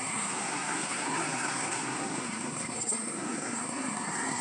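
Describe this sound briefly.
Riding lawn mower engine running steadily under load as it tows two people sitting on boards across the grass, with a few brief knocks along the way.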